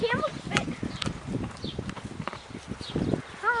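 A camel chewing grass close up: a run of irregular crunches and clicks, with a person's voice near the end.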